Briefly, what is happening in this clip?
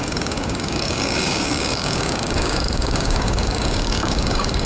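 Spinning reel being worked while a fish is played on a bent rod, with mechanical reel noise.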